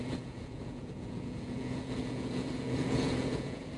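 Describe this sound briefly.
Yamaha FZ8 inline-four motorcycle engine, heard from the rider's seat.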